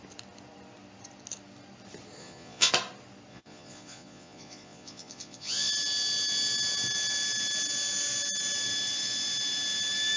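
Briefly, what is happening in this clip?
Light plastic handling clicks.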